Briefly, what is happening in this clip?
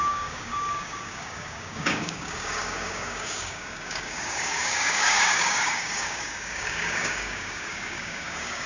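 A car stuck on glare ice, its engine running and wheels spinning in surges of hissing noise.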